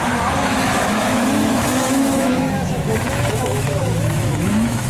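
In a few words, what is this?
race car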